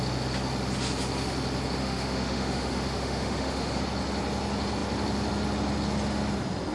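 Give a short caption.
Cummins ISC inline-six diesel of a NovaBus RTS transit bus heard from on board, running at a low steady hum.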